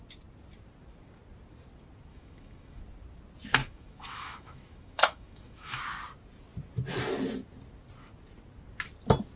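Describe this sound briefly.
Handling noises on a tabletop: a few faint ticks.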